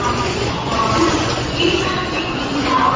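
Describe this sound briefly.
Indistinct voices echoing along a station platform.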